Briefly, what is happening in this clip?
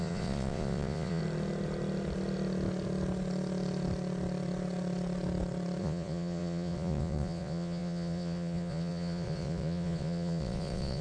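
A motor vehicle engine running at a steady speed.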